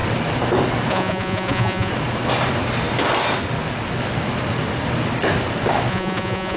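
Small metal parts of a Zenoah G270 engine clicking and clinking against each other and the wooden workbench as they are picked up and set down, about six short knocks with a longer clatter about three seconds in, over a steady background hiss.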